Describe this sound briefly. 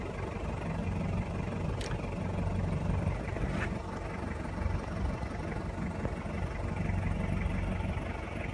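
Diesel 4x4 engine running at low, steady revs, a low drone heard from inside the vehicle.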